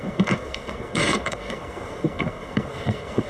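Scattered light clicks and scrapes of a metal drawer pull and its screws being handled and fitted against a plywood drawer front, with a sharper click about half a second in and a quick run of clicks near the end.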